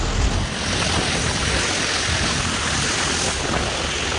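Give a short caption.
Rain and wind heard from inside a moving car.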